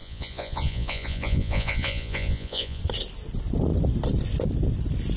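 Metal spoon clinking against an aluminium pan, with short ringing taps in the first half, then scraping as dry fish fry is stirred in the pan.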